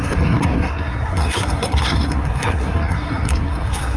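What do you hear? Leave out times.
Scrapes and light metallic clicks as the EGR-to-throttle-body pipe of a Land Rover Freelander 2 TD4 diesel, wrapped in a mesh heat sleeve, is worked loose and pulled out by hand.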